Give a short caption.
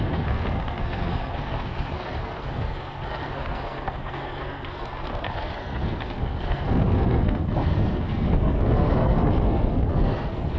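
Wind buffeting the on-board camera microphone of a mountain bike ridden fast on a dry dirt trail, over the knobby tyres rolling on dirt and stones.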